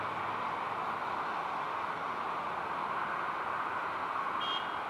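Airbus A321neo's CFM LEAP-1A turbofan engines heard as a steady, distant jet roar as the airliner climbs away after takeoff.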